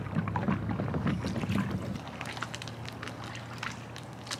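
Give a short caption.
Water splashing and lapping around a paddled canoe, with many small sharp clicks and knocks throughout.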